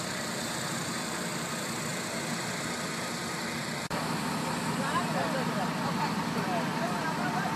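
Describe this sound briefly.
Fire truck engines running steadily at a fire scene.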